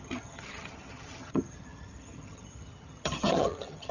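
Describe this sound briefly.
A few sharp metallic knocks as an aluminium stockpot is handled on a charcoal stove.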